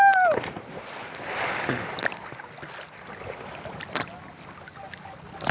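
A person's shout as they leap into the sea, then a splash about a second and a half later as they hit the water. After that, choppy waves slosh around a camera held at the water surface.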